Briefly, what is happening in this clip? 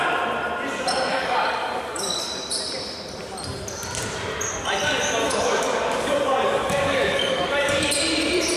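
Futsal game in an echoing sports hall: voices calling out across the court over the knocks of the ball being kicked and bouncing on the wooden floor.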